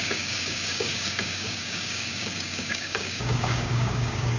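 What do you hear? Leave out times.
Vegetables sizzling as they fry in a stainless steel frying pan, with a wooden spatula stirring and knocking against the pan in scattered clicks and a quick run of them.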